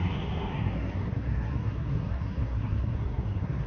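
Steady low background rumble of room noise, with a faint hiss that fades during the first second.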